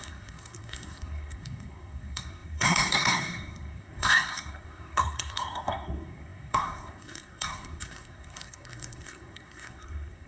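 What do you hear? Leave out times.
Spoon clinking and scraping against a glass bowl while stirring a thick chicken, cabbage and mayonnaise filling. It is a string of light clicks.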